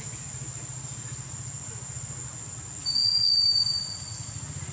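A steady low motor rumble, pulsing rapidly like an engine idling, under a constant high insect drone. A single high whistle lasts about a second and a half, starting about three seconds in.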